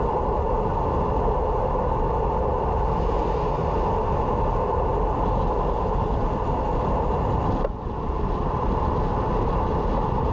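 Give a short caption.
Steady road and wind noise from a moving vehicle during a ride.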